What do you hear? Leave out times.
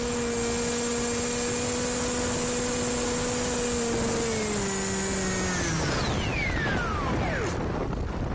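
RC plane's motor and propeller heard from on board.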